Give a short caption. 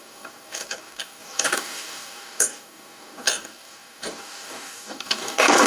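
Scattered metallic clicks, knocks and rattles as electrical wires and a screwdriver are worked against a metal outlet box, fitting a ground wire to the box's green ground screw.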